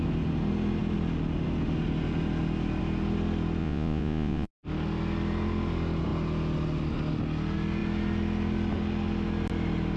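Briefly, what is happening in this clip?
ATV engine running while riding, its pitch rising and falling gently with the throttle.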